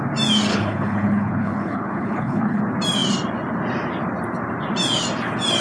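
Four short, high-pitched animal calls, each falling in pitch, over steady background noise with a low hum.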